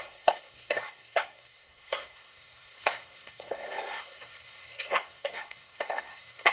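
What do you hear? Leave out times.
Metal spatula scraping and knocking against a metal pan as small shrimp are stirred while roasting, over a light steady sizzle.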